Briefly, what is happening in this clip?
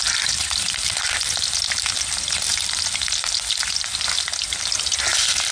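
Quail frying in oil in an iron wok over a crackling wood fire.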